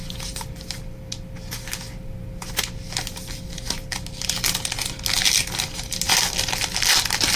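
Foil wrapper of a baseball card pack crinkling as it is handled, then torn open, with the loudest tearing and crinkling over the last three seconds.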